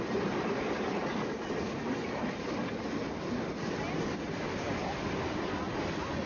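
Freight cars, a centerbeam flatcar and then covered hoppers, rolling past close by: a steady, loud noise of steel wheels running on the rails.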